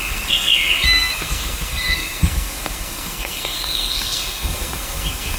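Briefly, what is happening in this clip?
Small songbirds singing in woodland.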